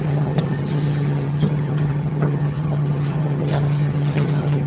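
Steady low hum of a metro train standing at the platform, with scattered clicks and taps and faint voices of passengers.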